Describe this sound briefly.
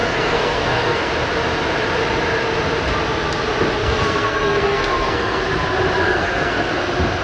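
Inside a moving R68 New York City subway car running through the tunnel: steady rumble of wheels on rail, with faint whining tones that slowly drift in pitch.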